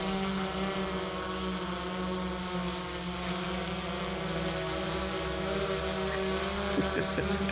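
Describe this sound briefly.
DJI Mavic 3 quadcopter, loaded with extra cameras, hovering close by: a steady propeller whine of several tones that waver in pitch as the motors adjust.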